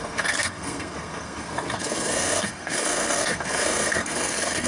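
Computerised industrial lockstitch sewing machine stitching wool suit fabric in short runs, stopping and restarting a few times. A brief loud noise comes about half a second in, and another loud burst right at the end.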